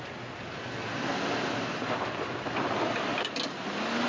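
Engine of a short-wheelbase 4WD running under load as it crawls up out of a deep washout, with wind buffeting the microphone. A few sharp knocks come a little past three seconds in, and the engine note rises near the end.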